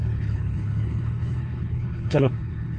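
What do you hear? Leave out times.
Tractor engine running, a steady low drone that holds level throughout.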